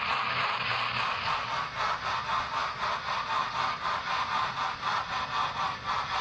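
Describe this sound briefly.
Steam locomotive sound for a model Princess Coronation Pacific.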